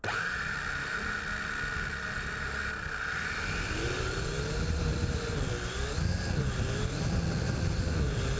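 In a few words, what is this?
drone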